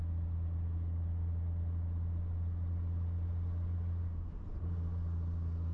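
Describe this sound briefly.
Caterpillar 3406B inline-six turbo diesel of a cabover semi droning steadily at highway cruise, heard from inside the cab along with road noise.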